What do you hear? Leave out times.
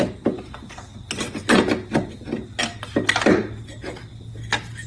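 Irregular metallic knocks and clunks as the unbolted but stuck water pump on a Chrysler 3.8 L V6 is wiggled by hand against the engine and frame. The background hum cuts off abruptly late on, and fast, light clicking follows.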